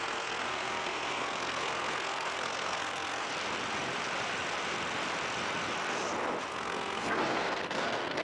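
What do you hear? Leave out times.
Motorbike engine running steadily on the move, under heavy wind noise on the microphone.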